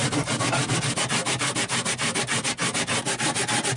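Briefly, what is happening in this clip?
Abrasive tool sanding or filing, most likely on the cleaver being restored.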